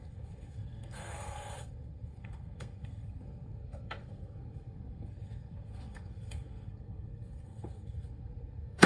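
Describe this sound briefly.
A few sharp taps.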